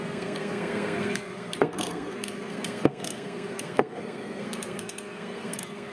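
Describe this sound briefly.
Metal tools clinking and clicking against a meat grinder's opened motor housing as a socket wrench is set to its bolts: scattered sharp clicks over a steady low hum.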